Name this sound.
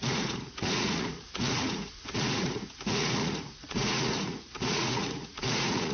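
food processor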